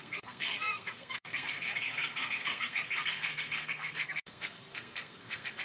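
A flock of flamingos calling together: a dense, continuous chatter of many overlapping honking calls, broken by two very short gaps, about one and a half seconds in and about four and a half seconds in.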